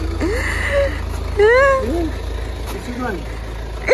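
People's voices making short exclamations that the recogniser did not write down, the loudest a rising-and-falling cry about one and a half seconds in, over a steady low hum.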